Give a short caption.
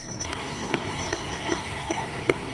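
Railway carriages rolling slowly past with repeated high wheel squeal. After a cut, a Bulleid light Pacific steam locomotive runs slowly.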